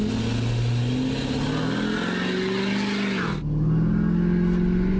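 Lifted Ford F-350 pickup launching hard in four-wheel drive on duct-tape-wrapped tires, the engine climbing in pitch under a loud rushing noise, with the tires hooking up and gripping. About three and a half seconds in, the sound cuts to inside the cab, where the engine keeps pulling at a steady high note.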